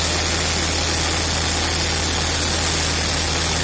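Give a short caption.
DTH drilling rig running loud and steady, its engine at about 1,600 rpm under a dense hiss of air drilling.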